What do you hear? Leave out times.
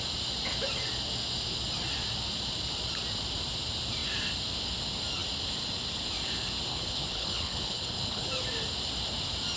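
Insects chirring in a steady, high-pitched chorus.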